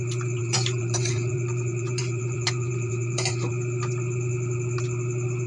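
Forks and spoons clicking and scraping against ceramic plates a few times, over a steady low hum.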